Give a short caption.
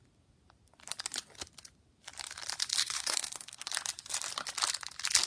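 Plastic candy wrappers crinkling and tearing as they are handled and opened.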